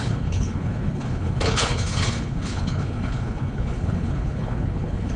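Steady low hum of running machinery, with scattered metallic clinks and a brief louder rattle about one and a half seconds in from a chain hoist's chain being handled overhead.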